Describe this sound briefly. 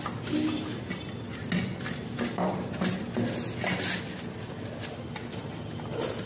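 Fingers mixing rice on stainless steel plates.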